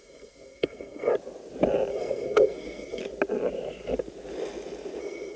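Muffled underwater water noise as a spearfisherman swims, picked up through the camera's housing, with several sharp clicks and knocks.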